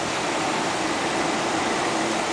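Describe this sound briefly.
Rockwool pipe outer-diameter grinding machine running: a steady motor hum and grinding noise.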